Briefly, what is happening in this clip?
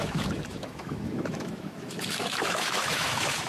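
A hooked barramundi splashing and thrashing at the surface beside the boat, in several bursts.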